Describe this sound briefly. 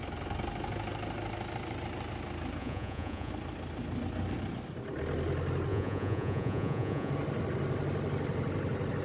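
A few clicks of the ignition key.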